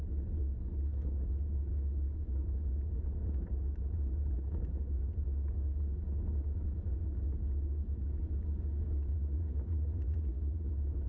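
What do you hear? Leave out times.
Wind buffeting the microphone during a downhill bicycle ride: a loud, steady low rumble, with faint scattered ticks from the bike over the road surface.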